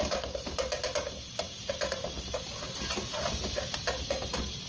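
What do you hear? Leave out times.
Chopped tomatoes sizzling in oil in a steel pot while a slotted metal spatula stirs and scrapes across the pot bottom in many quick strokes.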